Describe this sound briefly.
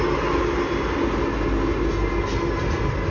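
A freight train passing.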